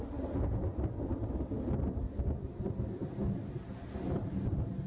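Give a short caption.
A long, low rumble of thunder over falling rain.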